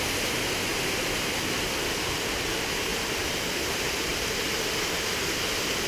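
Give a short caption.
Waterfall rushing steadily, a continuous even noise of falling and splashing water.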